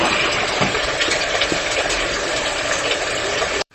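Circulating water in a saltwater nano reef aquarium: a steady, soft hiss of moving water. It drops out abruptly near the end.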